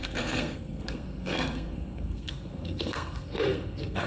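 Crisp fried okra-and-peanut fritters in gram-flour batter crunching, a few scattered sharp crackles, the sound of their crispness.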